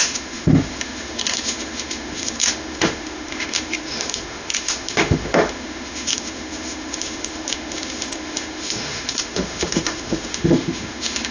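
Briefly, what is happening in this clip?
Aluminium foil being crinkled and pressed by hand around a wire armature: irregular small crackles and rustles.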